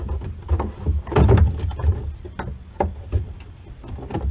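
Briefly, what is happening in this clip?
Irregular knocks, clunks and scrapes of a truck's lower radiator fan shroud being handled and worked loose in the engine bay.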